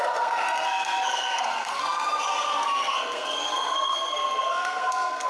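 An audience in a hall cheering and shouting, many voices calling out at once, loud and steady.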